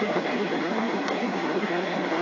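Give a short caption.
Steady cabin noise inside a Boeing 737-800 taxiing on the ground, its CFM56 engines at idle, with a low steady tone under the hum and a few faint clicks.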